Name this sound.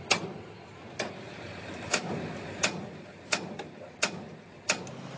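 metal clinks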